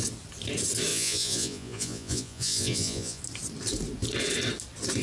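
Rolled-newspaper weaving tubes rustling and rubbing softly as hands pull them through and tighten a woven rose, with scattered faint scratchy ticks.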